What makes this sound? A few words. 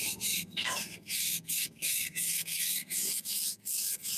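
scrubbing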